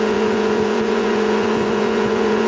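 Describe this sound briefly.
Motorboat engine running at a steady pitch under load while towing a water skier, heard from aboard the boat.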